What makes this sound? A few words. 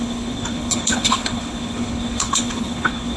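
clicks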